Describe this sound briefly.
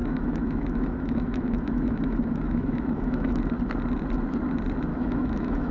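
Steady wind and road rumble on a bike-mounted camera as a road bike is ridden fast, with one sharp click late on.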